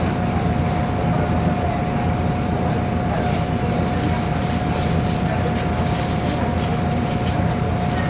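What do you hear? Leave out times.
Inside a MAZ 105 articulated city bus under way: steady engine and road rumble with a constant high-pitched whine that holds one note.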